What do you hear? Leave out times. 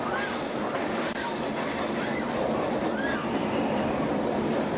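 Passenger train on a winding hill line, heard from aboard: a loud, steady rumble of wheels on rails with wheel squeal.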